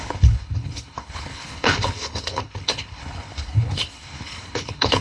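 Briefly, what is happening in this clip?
Small wooden name tags being handled and hung on a wooden wall board: irregular light clicks and wooden taps with a few heavier thumps, amid rustling of clothing.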